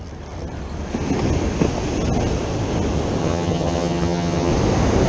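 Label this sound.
surf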